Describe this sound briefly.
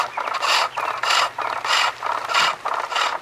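Skew chisel cutting maple on a pole lathe.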